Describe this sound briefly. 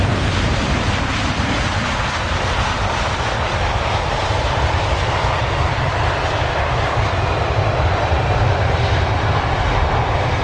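Airbus A320-200 twin jet engines running at low power as the airliner rolls slowly past on the ground.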